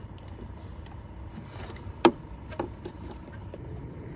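Hands fitting an LED reflector and its wiring into the back of a car's rear bumper cover: one sharp click a little over two seconds in, then a softer one half a second later, over a low steady rumble.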